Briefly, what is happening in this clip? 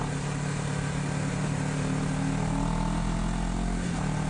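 Honda CBR250RR motorcycle engine heard from the rider's seat while riding.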